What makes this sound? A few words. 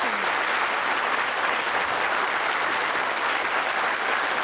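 audience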